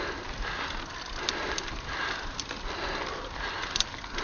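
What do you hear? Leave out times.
Mountain bike riding over a dirt track: continuous tyre noise with scattered clicks and rattles from the bike, and a low wind rumble on the microphone.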